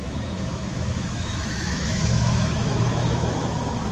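A motor vehicle passing nearby: a low engine and road rumble that swells about halfway through.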